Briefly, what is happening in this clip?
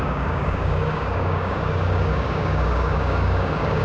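DD51 diesel-hydraulic locomotive's twin V12 diesel engines working under load as it pulls a freight train away from a station stop and accelerates.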